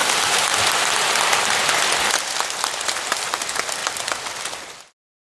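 Large audience applauding, dense clapping that thins out and grows quieter about two seconds in, then fades away near the end.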